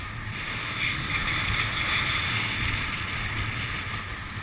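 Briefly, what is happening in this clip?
Wind rushing over a ski-mounted action camera's microphone, with skis scraping and hissing on packed snow that swells and fades with the turns.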